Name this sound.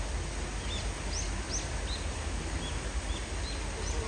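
birds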